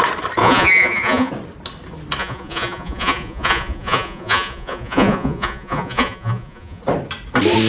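Steel floor jack rolled over a concrete floor and worked into place under a utility vehicle: a quick run of sharp clicks and knocks, about three a second.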